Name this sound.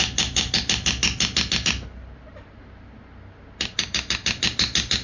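hammer tapping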